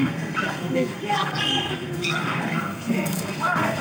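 A black Labrador–German shepherd mix dog whimpering in several short, high whines while being soaped during a bath.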